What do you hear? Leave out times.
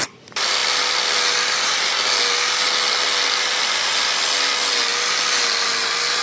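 Metal scraper blade scraping caked dirt and rust off the wire bars of an old fan guard, in short irregular strokes.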